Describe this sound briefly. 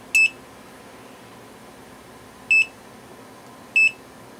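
Kaiweets pen multimeter beeping at each press of its function button, five short single-pitch beeps at uneven intervals as the meter steps through its modes.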